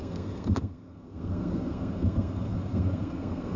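Steady low rumble of road and engine noise heard inside a moving car's cabin. There is one sharp thump about three-quarters of a second in, and a couple of smaller knocks a little past halfway.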